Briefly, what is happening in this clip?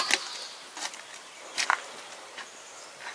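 Sheep bleating off and on, several short wavering cries, with scattered light clicks and knocks of cooking utensils.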